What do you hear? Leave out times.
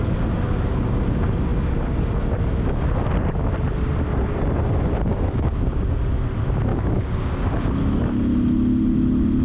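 Yamaha Lander 250 single-cylinder engine running while riding, under heavy wind rush on the microphone.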